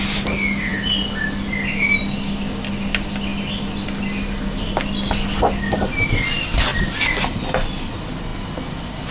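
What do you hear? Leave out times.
Small birds chirping in scattered bursts of short twittering calls, with a few soft taps and paper rustles from a hardcover sketchbook being handled and closed.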